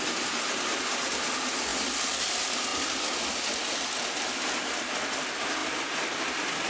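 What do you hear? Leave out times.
Märklin gauge 1 tinplate Pacific locomotive and its coaches running on tinplate track.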